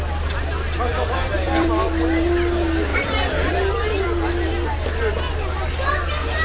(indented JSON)
{
  "title": "The May Fayre, The Street, South Stoke, UK - The concert band warming up",
  "date": "2017-05-01 12:51:00",
  "description": "This is the sound of the concert band warming up their instruments ahead of performing a variety of very jolly numbers to celebrate the 1st of May.",
  "latitude": "51.55",
  "longitude": "-1.14",
  "altitude": "47",
  "timezone": "Europe/London"
}